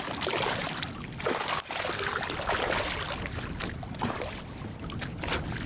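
Hooked largemouth bass thrashing at the water surface, a run of repeated splashes that come in bursts, until it is grabbed by the lip beside the boat.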